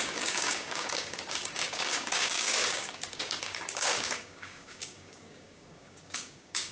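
Clear plastic bag around a car stereo head unit crinkling as it is handled and pulled at, loudest about two and a half seconds in. A few short sharp clicks follow near the end.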